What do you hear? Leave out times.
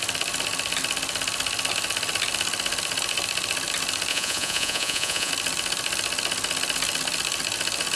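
MF Twin toy steam engine running steadily on live steam, a fast, even chuffing and clicking from its two cylinders. It drives a Jensen 100 toy workshop through spring belts.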